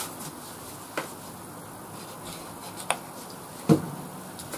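A few short clicks and knocks of handling over a quiet background, the loudest about four seconds in, as a plastic squeeze bottle is picked up and water is dripped onto a micromesh strop.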